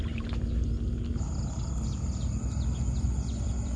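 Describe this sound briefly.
Catfish flopping and rattling inside a wire-mesh fish trap as it is handled, over a steady low rumble.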